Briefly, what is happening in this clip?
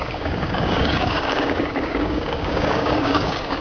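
Mountain bike ridden over a rough, stony trail: tyre noise and the bike rattling.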